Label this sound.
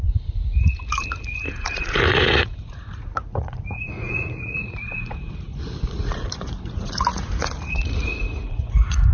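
bird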